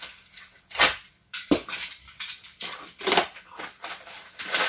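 Parcel packaging being handled: a few short rustles and light knocks as a small package is picked up and turned over, the loudest about a second in.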